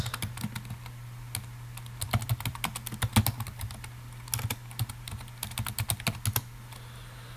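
Typing on a computer keyboard: keys click in quick runs with short pauses between, and stop shortly before the end. A steady low hum runs underneath.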